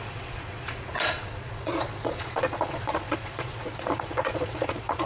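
A spatula stirring a tempering of shallots, red chillies and curry leaves in a pan, scraping and tapping the pan in an irregular string of clicks and scrapes. The loudest comes about a second in.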